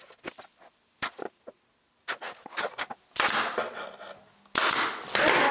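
Pneumatic nail gun firing several nails into the plywood, each a sharp snap, followed by louder noisy handling sounds in the second half.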